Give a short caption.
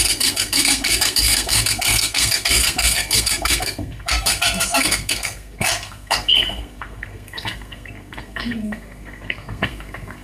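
A spoon stirring thick cornmeal porridge in a metal saucepan, with rapid scraping and clicking against the pot.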